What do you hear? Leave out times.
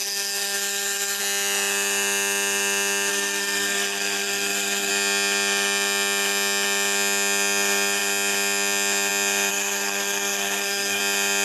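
AC TIG welding arc on the aluminium Lamborghini V10 engine block, giving a steady, high-pitched electric buzz with many even overtones. The welder is run at high current and a raised AC frequency for more cleaning action.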